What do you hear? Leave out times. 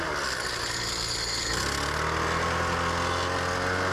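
Small air-cooled petrol engine of a mini tiller running hard as its tines churn garden soil, the engine note wavering with the load.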